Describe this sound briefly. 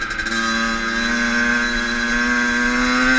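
Fantic Caballero 50 two-stroke dirt bike engine heard from on the bike, revving up and down under way, with the pitch dropping sharply at gear changes.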